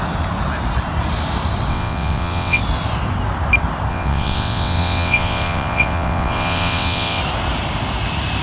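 Outdoor ambience with a steady low wind rumble, a few short bird chirps and a high buzz pulsing about once a second. The twin electric ducted fans of the RC F-14 jet whine faintly, rising then falling in pitch in the middle, as it comes in to land.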